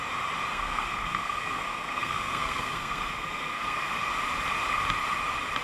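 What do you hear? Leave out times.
Steady rush of wind and skis sliding and scraping over groomed snow during a fast downhill ski run, picked up by a camera worn by the skier.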